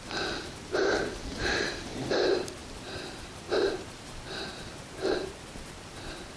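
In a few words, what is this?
breathing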